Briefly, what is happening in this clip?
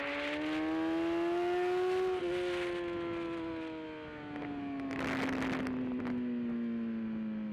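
Sport motorcycle engine pulling hard on a race track.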